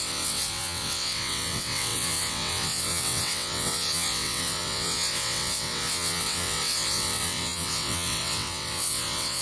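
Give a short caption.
A backpack brush cutter's Honda GX four-stroke engine runs continuously under load while the blade cuts through thick brush and vines. Its pitch wavers up and down as the blade bites into the growth.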